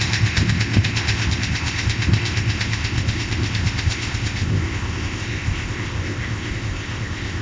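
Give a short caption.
Dodge Ramcharger's V8 engine idling steadily, with no valvetrain tick now that new pushrods and rocker shafts are fitted.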